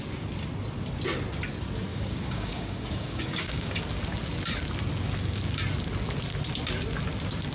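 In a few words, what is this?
frying oil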